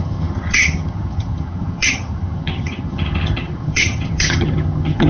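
Side cutters snipping at a brushless motor's lead wire: about five sharp snaps spread over several seconds, the last one heavier.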